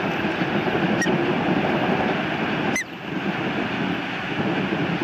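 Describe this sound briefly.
Steady outdoor rushing noise picked up by the osprey nest-cam microphone.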